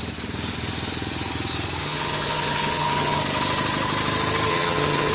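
Volkswagen Gol's 1.6 CHT four-cylinder engine idling steadily just after starting. It carries a 'tec, tec' ticking that persists after the valves were adjusted, which the owner traces to play in the clutch shaft support rather than to the valves.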